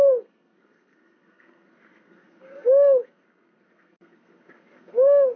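Cuckoo-dove calling: three short single coos about two and a half seconds apart, each rising and then falling in pitch.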